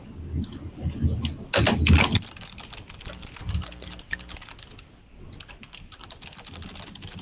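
Typing on a computer keyboard: a fast, irregular run of faint keystrokes, with a louder flurry about one and a half seconds in.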